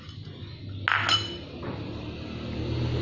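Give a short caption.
Metal spoon clinking against a ceramic bowl.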